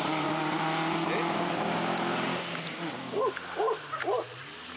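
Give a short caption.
Historic rally car engine pulling hard out of a corner.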